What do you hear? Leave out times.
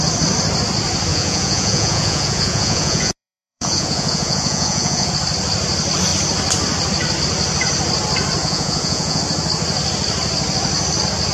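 Dense insect chorus: a steady high buzzing with a regular pulsing note in it, over a steady low rumble.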